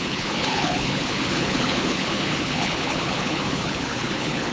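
Heavy rain falling steadily, a broad even hiss that holds without change.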